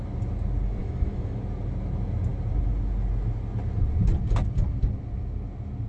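Tracked feller buncher's diesel engine running steadily, heard from the cab, as the machine swings slowly around. A quick run of sharp knocks and clicks comes about four to five seconds in.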